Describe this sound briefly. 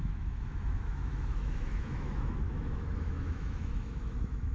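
Steady low rumble of road traffic and wind around a tram stop.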